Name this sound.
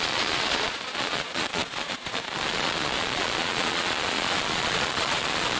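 waterfall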